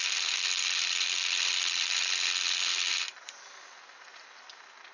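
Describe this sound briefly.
Red 3D-printed plastic spur gears (0.8 module) spun fast, their teeth meshing in a loud, steady whir.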